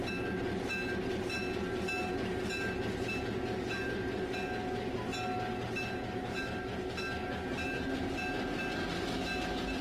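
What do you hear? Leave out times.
EMD FP7 diesel locomotive running as it moves slowly, its 16-cylinder 567 engine throbbing.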